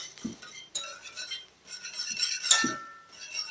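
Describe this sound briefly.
Hand whisk beating eggs and sugar in a steel pan: quick, irregular clinks and scrapes of wire against metal.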